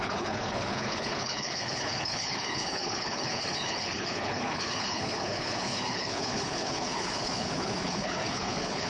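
Mine-train roller coaster cars of Big Thunder Mountain Railroad running along the track: a steady, loud rattle and rumble of wheels on rails.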